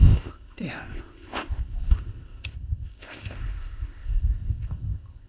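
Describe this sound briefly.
Indistinct, intermittent voices over a steady low rumble, with scattered short knocks and clicks throughout.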